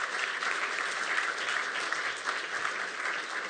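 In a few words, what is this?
applause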